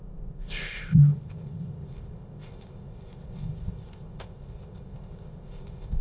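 Handling noise at a card-breaking desk: a short scraping rustle about half a second in ends in a sharp knock on the desk, the loudest sound, followed by faint scattered clicks and rustles.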